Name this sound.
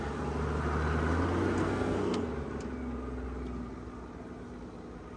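SUV engine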